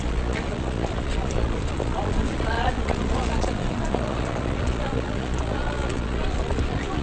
dortmund, ostenhellweg, city shopping zone
in the city shopping zone at noon, pedestrians passing by on the hard stone pavement
soundmap nrw - social ambiences and topographic field recordings
29 April, 10:23